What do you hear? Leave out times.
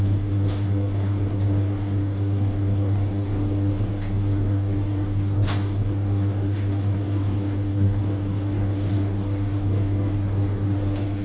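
TIG welding arc on Hastelloy pipe at about 93 amps, buzzing with a steady, unchanging hum.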